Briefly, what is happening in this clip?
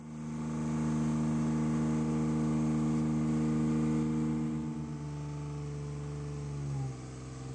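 A tree crew's power equipment engine running steadily at high speed.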